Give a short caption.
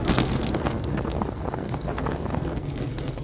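Wind buffeting the microphone of a camera mounted on a moving road bicycle, a steady rushing noise with a few brief hissier gusts.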